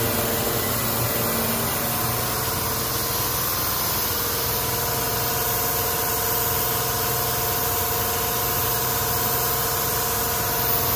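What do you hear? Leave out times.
Ecopolymer KDM-360 dewatering screw press running: a steady machine hum over a hiss of water draining from the wet plastic film.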